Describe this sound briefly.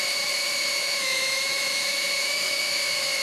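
Happymodel Mobula tiny-whoop FPV drone in flight, its small motors and propellers giving a steady high whine that barely changes pitch, with only slight wavers.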